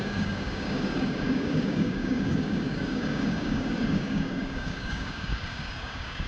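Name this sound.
passenger train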